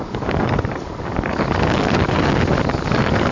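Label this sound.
wind noise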